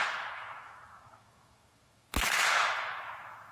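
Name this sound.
carbine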